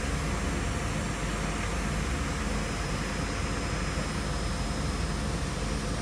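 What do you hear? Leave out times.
Chencan CC-M1325A CNC router running, its spindle giving a steady high whine as the bit cuts through a wooden board, over a steady low hum.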